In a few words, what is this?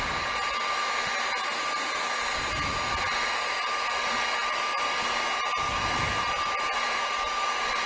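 heat gun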